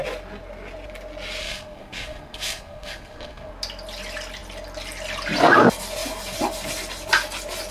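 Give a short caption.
Small bristle brush scrubbing rust off a wet cast-iron clothes iron: repeated short scrubbing strokes.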